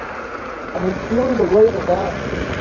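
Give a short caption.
Electric unicycle hub motor whining as it rides along.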